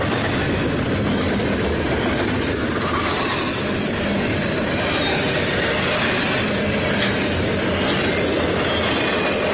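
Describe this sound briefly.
Norfolk Southern intermodal freight train's cars rolling past at speed: a steady loud rumble of steel wheels on rail, with scattered clicks over rail joints and some faint high wheel squeal.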